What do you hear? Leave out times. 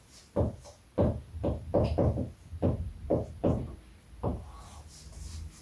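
Dry-erase marker writing and drawing lines on a whiteboard.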